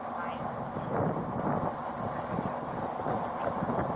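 Wind and handling noise on a body-worn camera's microphone as the wearer walks, with indistinct voices of people nearby, clearest about a second in.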